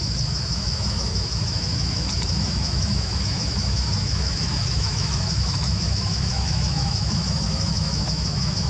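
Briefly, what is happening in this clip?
Steady, high-pitched chorus of forest insects with a fast shimmering pulse, over a low rumble.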